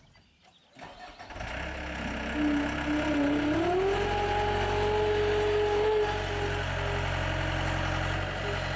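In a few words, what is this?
skid steer engine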